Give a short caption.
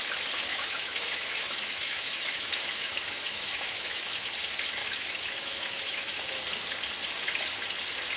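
Whole fish deep-frying in hot oil in a round electric pan: a steady sizzle with dense fine crackling.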